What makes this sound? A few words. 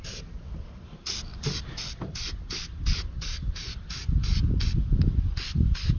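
spray can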